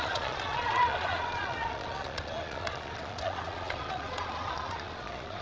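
Many voices shouting and cheering over one another as a football goal is celebrated, with a few sharp claps and a steady low hum underneath.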